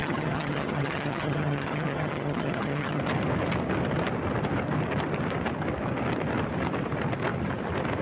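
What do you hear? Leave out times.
Steady wind buffeting the microphone of a scooter ridden at about 50–60 km/h, with the scooter's running noise underneath.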